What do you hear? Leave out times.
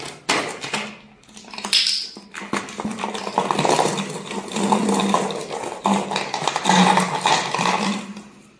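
A raccoon working a plastic soda bottle with its paws and teeth: dense crackling and clicking of the plastic, as it twists and bites the cap off.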